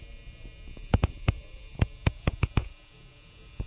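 A tattoo machine buzzing steadily, under a run of about ten sharp clicks and knocks, most of them between one and three seconds in. The clicks are the loudest sounds.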